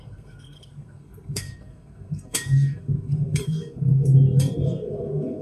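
Spoon stirring seasoning into hot water in a ceramic bowl, clinking against the bowl about once a second. A low rumbling hum grows louder in the second half.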